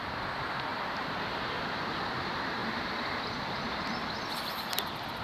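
Steady wind noise on a smartphone microphone that is covered with a piece of sponge as a makeshift wind muffler, with a few faint high ticks about four and a half seconds in.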